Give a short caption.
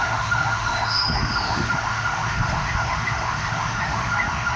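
Emergency-vehicle siren sounding without a break, a fast, even warble over a steady tone.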